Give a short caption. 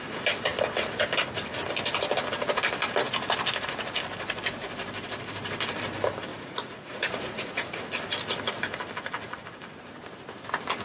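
Shaving brush being worked over a stubbled face, lathering it.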